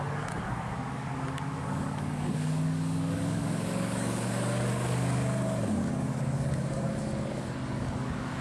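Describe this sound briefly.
1957 Chevrolet's engine and exhaust accelerating away.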